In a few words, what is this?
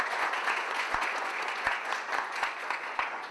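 applause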